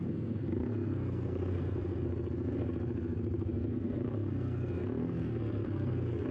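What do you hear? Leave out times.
Motorcycle engine idling close up, steady and loud, with its pitch wavering slightly a few times; other motorcycles idle nearby.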